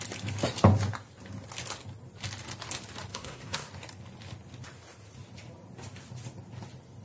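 Plastic bag crinkling and rustling as a wooden rolling pin presses dough flat beneath it, with the sheet then peeled away; the crackling is densest in the first half and thins out toward the end.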